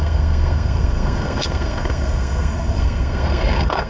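Steady low rumble of a car's engine and road noise heard inside the cabin. A sharp click comes about one and a half seconds in, and a short, louder noise just before the end.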